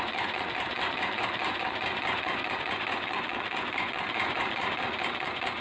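Tractor diesel engine idling close by, with a steady, rapid knocking beat.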